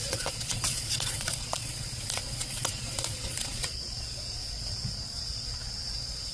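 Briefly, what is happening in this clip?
Forest ambience.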